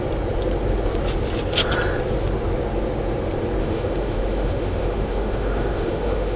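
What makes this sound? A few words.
paintbrush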